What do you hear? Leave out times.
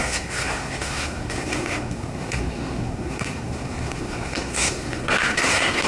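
Paintbrush strokes brushing paint along a painted timber skirting board, a soft repeated rubbing.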